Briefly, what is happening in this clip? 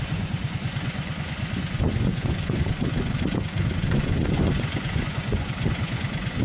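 John Deere 3520 compact tractor's diesel engine running steadily at idle, with irregular clanks and knocks over it.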